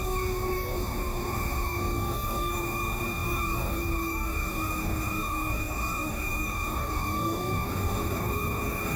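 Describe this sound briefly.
Fire engine siren sounding continuously from inside the cab, held at a near-steady pitch with a few slight dips, over the rumble of the truck on the road.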